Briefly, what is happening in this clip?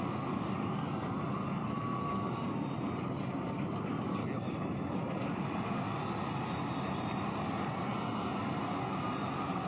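Steady roar of the Starship Super Heavy booster's Raptor engines at ignition and liftoff.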